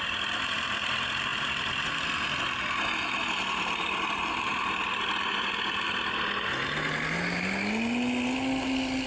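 Engine and propeller of a radio-controlled scale model biplane running steadily, then rising in pitch and getting louder about seven seconds in as it throttles up for takeoff.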